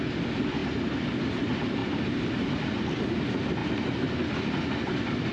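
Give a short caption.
GE U40 diesel-electric locomotive hauling a freight train.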